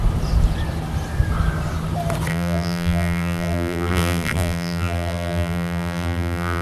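Birds calling: scattered short high chirps, some falling in pitch, and a few brief lower notes, over a faint steady low hum. A single sharp click comes about halfway through.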